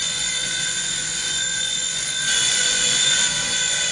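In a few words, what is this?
RC helicopter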